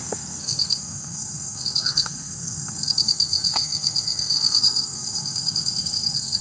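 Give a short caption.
Insect chorus.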